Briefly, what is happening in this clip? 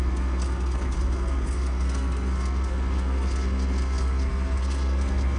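Steady low engine and road drone heard inside a moving camper van's cab, with small rattles and jingling from loose items.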